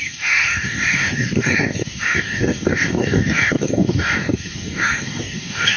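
A harsh bird call, like a crow's caw, repeated about twice a second throughout, over a loud low rumbling noise.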